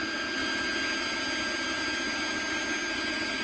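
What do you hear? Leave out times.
Robotseed CNC router's spindle driving a small end mill through Delrin: a steady high whine over continuous cutting noise.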